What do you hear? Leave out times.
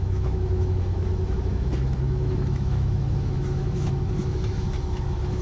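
Heavy truck diesel engine running steadily, a low rumble with a steady hum.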